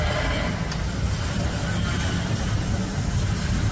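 Steady outdoor street noise: a continuous low rumble with an even hiss over it, like road traffic heard in heavy rain.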